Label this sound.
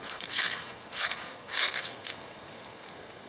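ferro rod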